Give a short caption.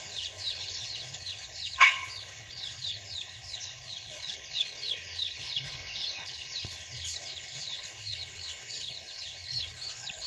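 Village outdoor ambience: chickens clucking over a fast, steady run of high chirps.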